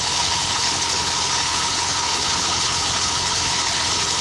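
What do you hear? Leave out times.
New Holland Ghazi tractor's diesel engine running steadily, driving a thresher that is being fed with crop stalks, with a thin steady whine over the engine.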